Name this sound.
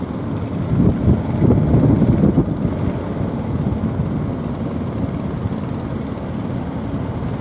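wind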